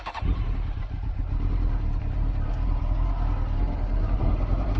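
Honda CBR900 Fireblade's inline-four engine running steadily as the motorcycle rides along, a continuous low rumble that cuts in about half a second in.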